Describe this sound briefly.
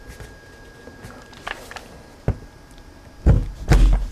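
Irregular dull knocks, about eight in all, as the body of a DeWalt cordless drill is used as a hammer to tap plastic wall anchors into pre-drilled pilot holes in a wall. The drill motor is not running.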